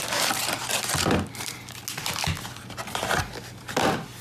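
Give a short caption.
Foil Magic: The Gathering Jumpstart booster packs crinkling as they are handled and set down.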